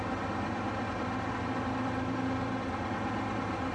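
Detroit Diesel 71-series two-stroke diesel engine of a school bus turning over and catching, then running. Air got into the fuel line when an injector was swapped, so the engine is hard to start.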